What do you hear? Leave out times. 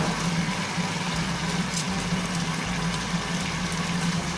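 Tomato sauce simmering and sizzling in a nonstick pan around pieces of fried fish, over a steady low hum.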